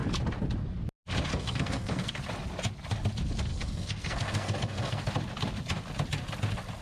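Water from a deck washdown hose splashing onto the tuna and the cockpit floor, over a steady low rumble of the boat's engine. The sound drops out completely for an instant about a second in.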